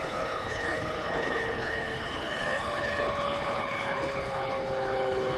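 Interior running sound of a JR E233-6000 series electric commuter train: the traction motors and inverter give several whining tones that fall slowly in pitch over a steady rumble of wheels on rail, as the train slows.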